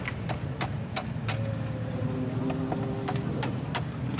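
Steady low traffic rumble with scattered sharp clicks and knocks. A car alarm starts warbling right at the end.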